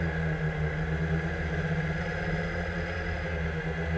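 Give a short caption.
Quadcopter drone's electric motors and propellers running in flight, a steady buzzing hum with a few small shifts in pitch, recorded by the camera mounted on the drone.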